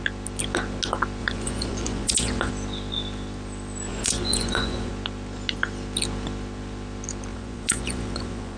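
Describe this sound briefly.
ASMR mouth sounds made close into a clip-on lavalier microphone: scattered sharp clicks and smacks at an irregular pace, over a faint steady electrical hum.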